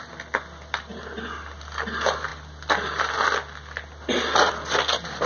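Footsteps crunching on gravel, an irregular run of short crunches and clicks.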